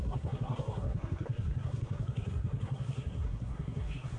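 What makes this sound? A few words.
motorcycle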